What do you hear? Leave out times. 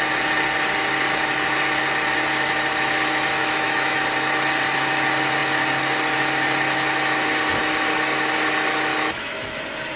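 CNC lathe running with a rotating live-tooling end mill cutting flats on a turned metal part: a steady machine whir with several steady whining tones.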